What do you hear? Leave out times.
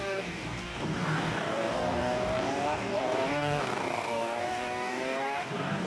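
Two-stroke racing kart engines revving through corners, their pitch falling under braking and climbing again as the karts accelerate away, several karts in turn.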